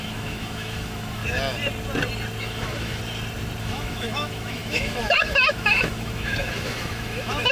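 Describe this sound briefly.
Boat engine running steadily as a wooden boat moves across open water, an even low hum throughout.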